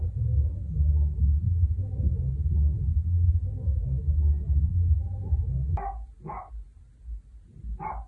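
A dog barking in the apartment upstairs, heard muffled through the ceiling: three short barks near the end. Before them a low, muffled rumble comes through the ceiling from upstairs and stops just before the barking.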